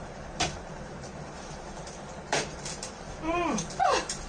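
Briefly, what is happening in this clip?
People eating a crunchy fried lentil snack straight off plates with their mouths, with faint crunching and a few sharp clicks.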